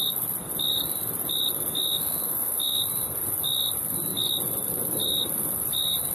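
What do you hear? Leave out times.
Crickets chirping.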